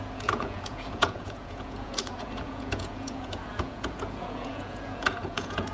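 Sharp plastic clicks and knocks at irregular moments as refill ink cartridges are pushed and snapped into an Epson T13 printer's cartridge carriage, over a steady low hum.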